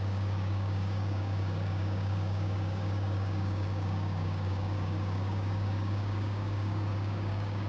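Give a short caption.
International 1256 tractor's six-cylinder turbo diesel running steadily under heavy load, with the New Holland 790 forage harvester it pulls chopping corn.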